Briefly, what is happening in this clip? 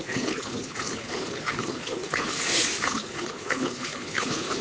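Milk squirting into a steel bucket as a cow is milked by hand: a steady run of short hissing squirts.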